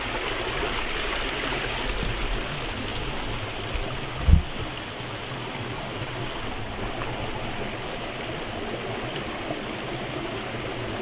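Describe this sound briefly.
Shallow rocky stream with small cascades, water rushing and splashing steadily over stones, with a brief low thump or two.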